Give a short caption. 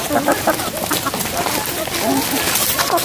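Flock of chickens clucking faintly while feeding: short, scattered calls from several hens.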